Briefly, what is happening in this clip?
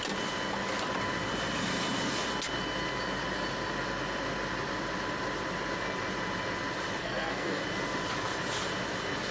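Steady running noise inside a stopped car's cabin, with its engine idling and faint steady whine tones.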